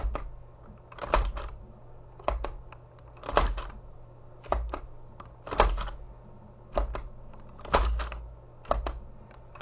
Sound effects > Objects / House appliances
A Rock Em' Sock Em' robot jaw being punched.